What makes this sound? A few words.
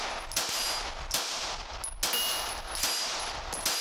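pistol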